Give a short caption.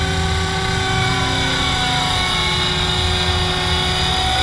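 Electric 450-size RC helicopter (EXI 450 Pro, an Align T-Rex 450 Pro clone) in flight: a steady high whine from its brushless motor and drive gears over the hum of the spinning rotor.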